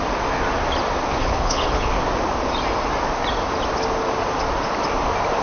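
Outdoor background: a steady low rumble and hiss with scattered faint, short high chirps from distant birds.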